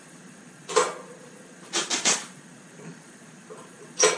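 Sharp knocks and clinks of objects being handled in a workshop: one, then three in quick succession, then another. The first and last each leave a brief metallic ring.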